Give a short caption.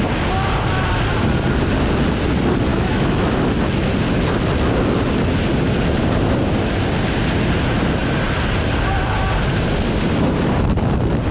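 Strong, steady wind rushing across a camera microphone as a tandem skydiving pair falls through the air.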